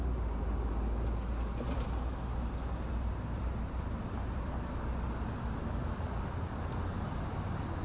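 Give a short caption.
City street traffic: a steady low rumble of passing cars and other road vehicles.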